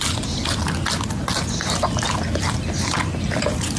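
Chocolate Labrador chewing and biting raw meat, a quick irregular run of wet clicks and smacks from its jaws and tongue, over a steady low hum.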